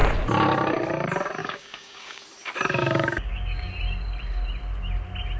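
African elephants calling: a call of about a second, a short quiet gap, then a second, shorter call. Then the sound shifts to faint high chirps over a low steady rumble.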